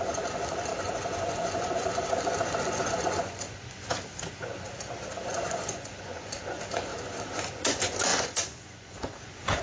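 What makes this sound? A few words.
sewing machine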